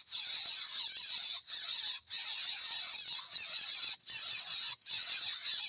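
Dense insect chorus: a steady, high-pitched buzzing hiss that drops out briefly a few times.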